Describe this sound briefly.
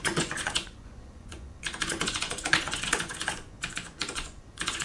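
Typing on a computer keyboard in bursts of rapid keystrokes.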